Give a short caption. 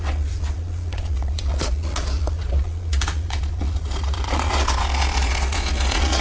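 Light clicks, taps and scrapes of a flat hand tool and stiff grasscloth wallpaper being pressed and worked into an inside corner.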